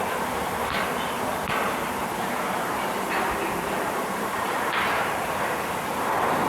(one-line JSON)
{"title": "City of Brussels, Belgium - Listening to trains through a metal fence and contact microphones", "date": "2013-03-27 15:55:00", "description": "I attached two contact microphones (both made by Jez Riley French) onto the metal fence at the back of the skateboarding park, in order to listen to the vibrations of trains passing. The metal fence collects many other environmental sounds, so that as you stand and listen to the contact microphones you hear not only the trains but also the atmosphere of the skateboarding park.", "latitude": "50.84", "longitude": "4.35", "altitude": "30", "timezone": "Europe/Brussels"}